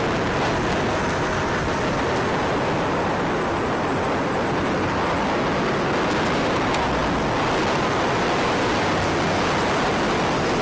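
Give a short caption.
Loud, steady wind and road noise of an electric scooter being ridden along a street, with traffic passing alongside.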